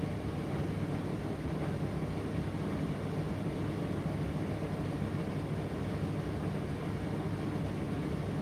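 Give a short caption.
Indesit IDC8T3 condenser tumble dryer running: a steady hum from its motor and fans as the drum turns.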